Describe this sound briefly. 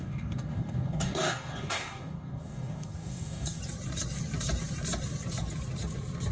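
Lamb pieces sizzling in a hot stainless-steel pot over a steady low hum.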